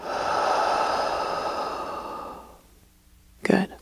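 A woman's long, audible exhale through the mouth: a breathy sigh lasting about two and a half seconds that fades out gradually. A brief, short vocal sound follows near the end.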